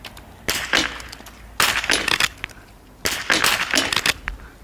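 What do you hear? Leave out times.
Small-bore .22 biathlon rifle fired from the prone position.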